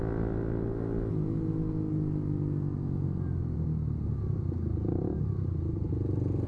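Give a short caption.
Suzuki GSX-S150's single-cylinder 150 cc engine running through an aftermarket SARP exhaust while the bike is ridden: the engine note climbs and falls as the throttle is opened and closed.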